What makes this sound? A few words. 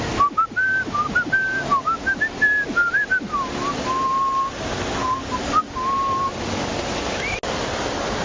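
waterfall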